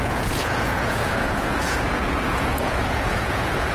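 Steady rushing outdoor street noise, with a few faint ticks.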